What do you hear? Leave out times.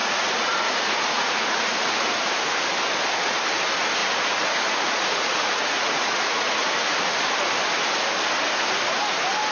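Steady rush of white water churning through a river rapids ride channel.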